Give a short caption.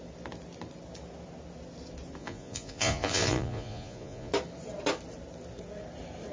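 Scattered sharp clicks and knocks of small hard objects being handled and set down on a table.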